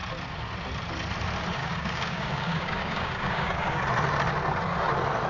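Pickup truck with a front snowplow approaching, its engine running under a rush of snow being pushed by the blade, both growing steadily louder as it nears.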